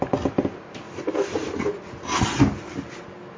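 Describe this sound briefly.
A cardboard shipping box and the black plastic battery box inside it being handled.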